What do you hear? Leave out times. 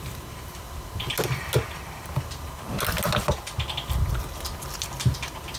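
Slime being stretched, pressed and folded by hand, giving scattered sticky clicks and pops.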